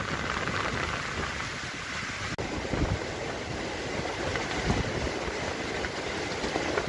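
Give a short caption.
Strong gusting wind of about 40 mph rushing through the trees and buffeting the microphone, with a tarp flapping and snapping in the gusts.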